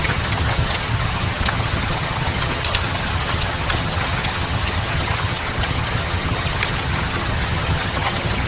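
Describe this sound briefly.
Steady rain falling: a continuous even hiss, with scattered sharp ticks at irregular moments.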